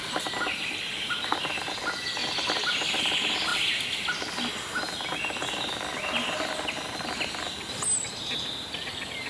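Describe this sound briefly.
Woodland birds singing and chirping, with several short high chirps, over a quiet forest background.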